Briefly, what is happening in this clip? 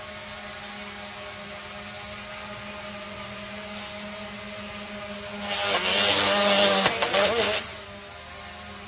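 Quadcopter drone hovering with a steady propeller whine.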